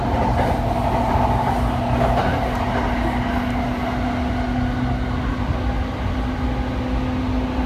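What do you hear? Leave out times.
Running noise of a JR East E217-series train at speed, heard from inside the car: a steady rumble of wheels on rail with a steady hum from the traction motors.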